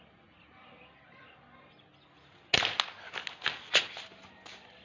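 A B3-2 underlever spring-piston air rifle firing once, about two and a half seconds in. A quick run of sharp clicks and clatters follows as the pellet knocks the small target over on the concrete.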